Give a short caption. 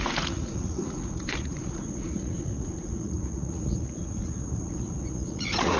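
Steady high-pitched drone of insects over a low rumble of wind and water.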